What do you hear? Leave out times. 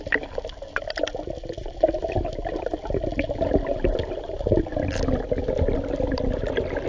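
Water sound recorded underwater through a camera's waterproof housing: a steady muffled hum with scattered clicks and knocks.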